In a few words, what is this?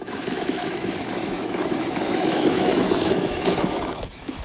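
RC car motor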